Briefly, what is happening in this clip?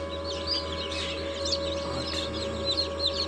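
A tray of newly hatched chicks peeping constantly, many high peeps overlapping, over the steady hum of the incubator.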